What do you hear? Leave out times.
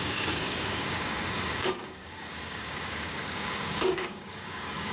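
Gas cutting torch flame hissing steadily against a steel truck axle housing.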